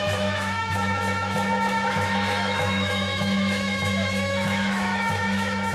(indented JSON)
{
  "title": "Ln., Tonghua St., Da’an Dist., Taipei City - Temple festivals",
  "date": "2012-02-13 20:28:00",
  "description": "in a small alley, temple festivals, The sound of firecrackers and fireworks\nZoom H4n + Rode NT4",
  "latitude": "25.03",
  "longitude": "121.56",
  "altitude": "16",
  "timezone": "Asia/Taipei"
}